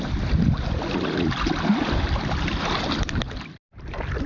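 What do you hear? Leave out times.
Wind buffeting the microphone, a rough low hiss with no steady tone.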